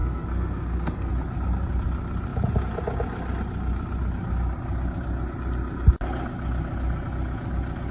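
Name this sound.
tractor engine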